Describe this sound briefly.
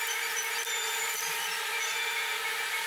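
A steady background hum of several fixed pitches, with a few light clicks and taps of metal tweezers and a hobby knife on small model parts.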